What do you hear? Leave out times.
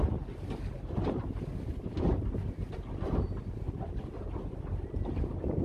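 Motorboat under way, its engine running with a steady low rumble.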